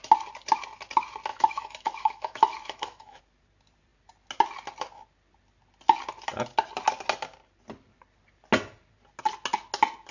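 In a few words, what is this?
spoon stirring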